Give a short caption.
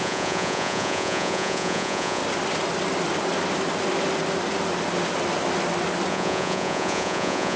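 Automatic paper collator running, a steady mechanical whirr and rattle of its feed rollers and drives with paper sheets moving through.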